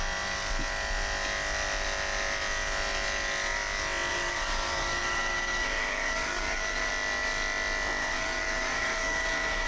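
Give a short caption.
Cordless electric pet clipper running steadily with a high buzzing hum as its blade cuts through a Persian cat's coat; the hum shifts a little a few times as the clipper's load changes.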